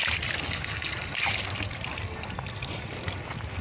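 Water thrown from a plastic bucket splashing onto a stone shivling and its polished black stone base, in two splashes, the second about one and a half seconds in.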